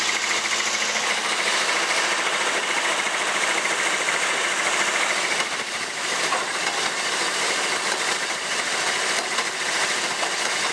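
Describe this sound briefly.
Narrow-gauge diesel locomotive running steadily down the line, its engine and the wheels on the rails heard from the open deck.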